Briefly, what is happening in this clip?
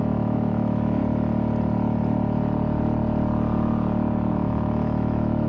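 Suzuki 2.5 hp outboard motor running steadily, driving a small kayak along a canal.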